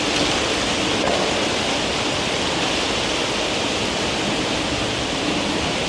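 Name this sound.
ambience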